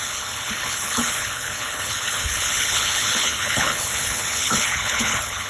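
Mixed vegetables sizzling as they are stir-fried in a hot pan and turned with a slotted spatula, with a couple of sharper taps of the spatula against the pan.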